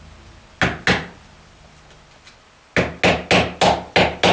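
Small hammer striking metal on the head of an old PMZ-1A cast-iron sewing machine, knocking at a non-original bushing. Two blows about a second in, then a quick run of about seven sharp blows, roughly four a second, from about three seconds in.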